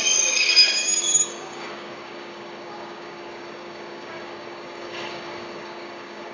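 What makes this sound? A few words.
train wheels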